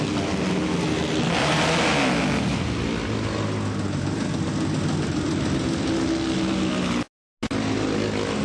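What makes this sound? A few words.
motorcycle engine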